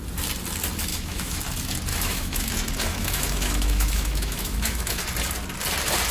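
Plastic garment packaging crinkling and clothes rustling as they are handled.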